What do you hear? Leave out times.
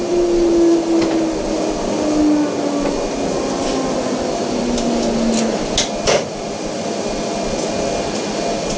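Joetsu Shinkansen 200 series train running through the Daishimizu Tunnel, heard from inside the driver's cab.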